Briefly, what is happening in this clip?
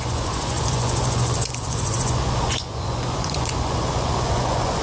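Crossbar-lock folding knife being flicked open and shut again and again: about ten sharp metallic clicks at uneven intervals as the blade swings out and the lock bar snaps into place.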